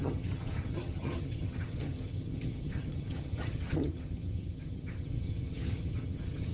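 A cardboard box being carried and handled, with small knocks and footsteps early on and one sharp thump about three and a half seconds in as the box is bumped down against a surface. A steady low hum runs underneath.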